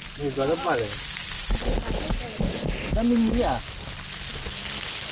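Food sizzling on a barbecue grill, a steady hiss, with a few knocks and thumps around the middle.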